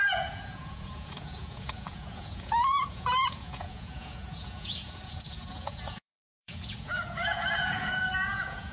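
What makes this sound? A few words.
rooster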